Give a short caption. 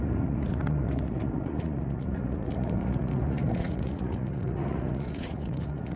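A steady low hum of vehicle engines runs throughout.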